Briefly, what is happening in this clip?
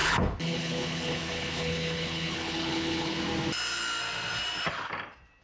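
Knocks and scraping as a glued hardwood slatted frame is worked by hand.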